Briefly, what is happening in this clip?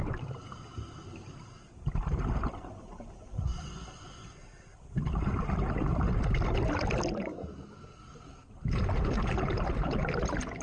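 Scuba diver's breathing through a regulator underwater.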